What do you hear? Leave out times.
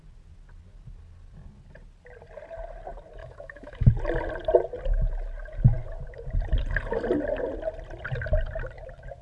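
Muffled water rushing and gurgling past an underwater GoPro camera mounted beneath a moving kayak, with a steady low rumble.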